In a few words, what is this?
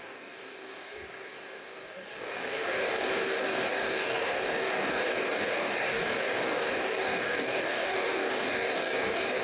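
air pump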